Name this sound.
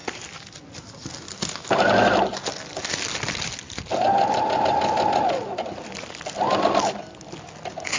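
sewing machine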